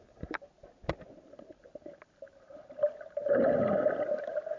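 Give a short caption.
Muffled underwater sound picked up by a camera in a waterproof housing during snorkeling.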